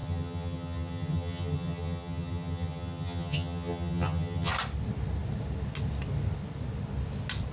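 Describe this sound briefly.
Kitchen utensils clinking and tapping against dishes and pans in a ramen kitchen: a scatter of sharp strikes.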